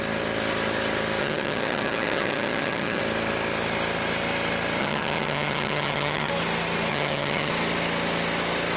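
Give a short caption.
Engine fitted with a Thunderstorm plasmoid generator running steadily.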